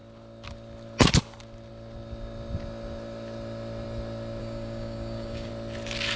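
Air compressor running with a steady hum while a pneumatic nail gun fires once about a second in, a sharp double crack, nailing roofing shingles.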